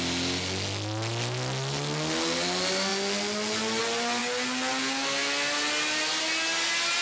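2012 Suzuki GSX-R1000 inline-four breathing through a full Akrapovic Evolution titanium exhaust in a dyno pull. The engine holds a steady low note for about a second, then the throttle opens and the pitch climbs steadily as the revs rise under load on the dyno roller.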